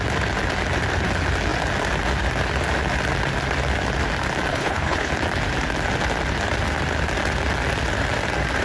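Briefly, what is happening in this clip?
Rain falling steadily on a lake's surface: an even hiss of countless drops hitting the water.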